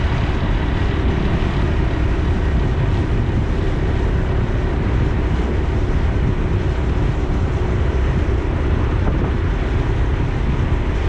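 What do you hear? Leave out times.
Honda Super Cub C125's 125 cc single-cylinder engine and exhaust while riding.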